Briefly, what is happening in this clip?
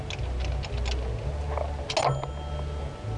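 Ratchet wrench clicking in short bursts at the crankshaft pulley bolt of an Isuzu 6VD1 3.2 V6.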